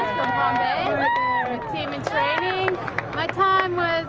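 Speech: a girl talking in a fairly high voice, continuously.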